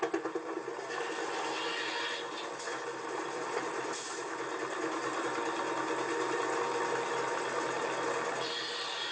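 Steady mechanical running noise from machinery, continuous and even in level.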